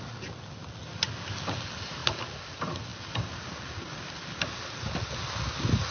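Marinated meat sizzling on a barbecue grill, a steady hiss that grows a little louder after about a second. A few sharp clicks, about four, come from metal tongs as the pieces are turned.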